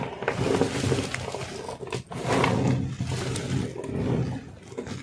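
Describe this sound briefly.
Handfuls of dry, crumbled soap pieces being scooped, squeezed and dropped back onto a pile.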